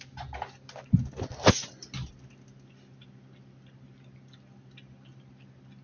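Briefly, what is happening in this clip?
Cat lapping water from an electric pet drinking fountain: soft, irregular licking clicks.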